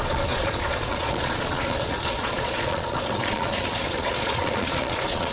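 A pot of soup simmering on the stove: a soft, steady bubbling hiss, with faint light ticks as handfuls of spinach drop in.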